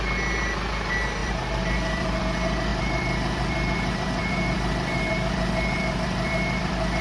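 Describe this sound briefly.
Mitsubishi Fuso Canter's 4P10 four-cylinder diesel idling.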